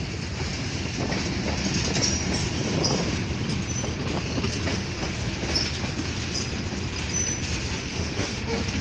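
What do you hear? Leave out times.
Freight cars (covered hoppers, tank cars and double-stack container well cars) rolling past close by: a steady rumble of steel wheels on the rails, with scattered clacks from the trucks.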